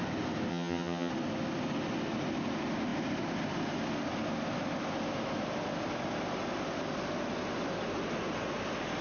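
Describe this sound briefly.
Scania truck's diesel engine running steadily under load on a steep climb, with a steady whine over the engine noise.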